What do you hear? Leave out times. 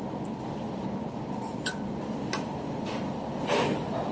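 A few light clinks of a metal spoon against a soup bowl, scattered over a steady room background with a low hum.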